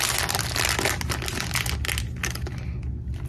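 Plastic packaging crinkling and rustling as small charm packets and a clear bag are handled and pulled open, with a brief lull about three seconds in.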